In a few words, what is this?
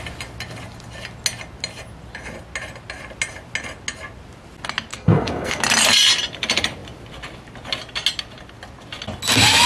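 power drill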